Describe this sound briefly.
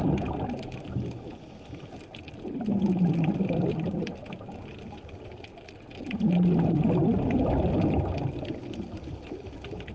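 Scuba diver's exhaled bubbles bubbling out of the regulator, heard underwater.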